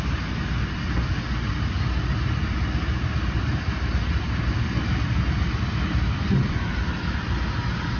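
Steady low rumble of street traffic and idling vehicle engines, with one brief louder sound about six and a half seconds in.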